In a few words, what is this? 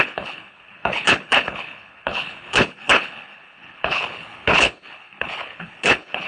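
pistol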